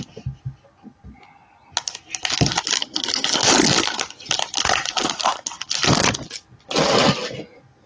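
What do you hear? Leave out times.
Topps Chrome baseball cards being handled and flipped through by hand: two stretches of rapid, crisp clicks and rustles.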